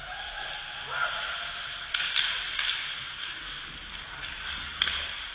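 Ice hockey play in an indoor rink: several sharp clacks of sticks and puck over a steady rink hum, with players calling out faintly.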